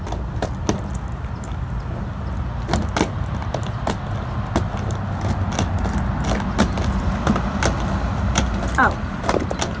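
Quad roller skate wheels rolling on a rough concrete sidewalk: a low steady rumble with scattered clicks and knocks.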